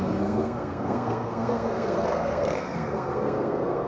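Motorcycles passing close by in turn, their engines running and accelerating, the pitch rising and falling as each goes past.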